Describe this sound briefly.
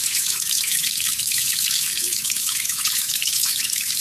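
Kitchen tap running steadily into a stainless steel sink, splashing over pieces of fish as they are rubbed clean by hand.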